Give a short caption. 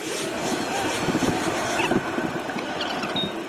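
Car interior noise while driving slowly in traffic.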